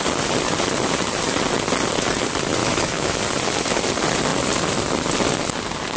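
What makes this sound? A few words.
rain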